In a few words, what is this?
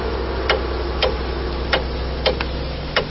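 ticking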